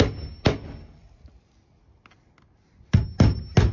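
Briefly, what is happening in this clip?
Roofing hammer driving nails through an asphalt starter shingle into the roof deck: four runs of quick strikes, about six or seven blows each, with short pauses between runs and a faint ring over each run.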